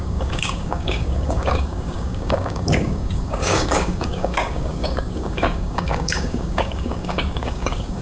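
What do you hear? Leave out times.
Close-miked mouth sounds of a man eating roti and chicken curry by hand: continual chewing and biting with crisp crunches and many sharp clicks, over a steady low hum.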